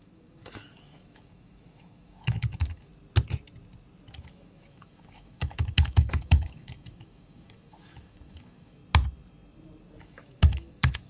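Typing on a computer keyboard in short irregular bursts of keystrokes with pauses between them, and one single sharp key press about eight and a half seconds in.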